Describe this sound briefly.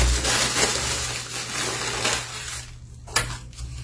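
Plastic packaging crinkling and rustling as it is handled and pulled off, in uneven bursts.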